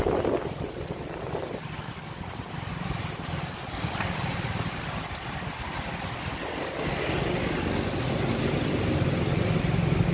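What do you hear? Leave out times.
Motorcycle engine running while riding in slow city traffic, with road noise and other vehicles around it.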